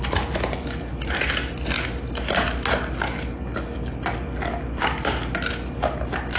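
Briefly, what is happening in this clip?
A Belgian Malinois chewing a beef rib bone: irregular sharp cracks and crunches as his teeth work the bone, coming in bunches with short pauses between.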